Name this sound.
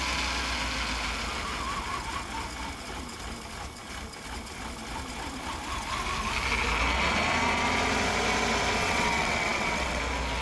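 car engine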